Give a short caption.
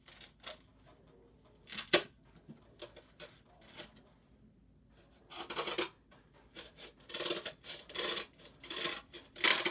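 Irregular bursts of rustling and scraping, with a few sharp clicks: things being handled and moved about close to the microphone.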